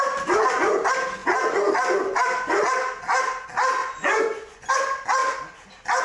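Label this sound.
dog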